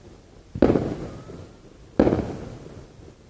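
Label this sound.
fireworks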